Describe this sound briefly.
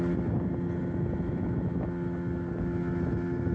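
Outboard motor of a small wooden fishing boat running steadily under way, holding an even pitch.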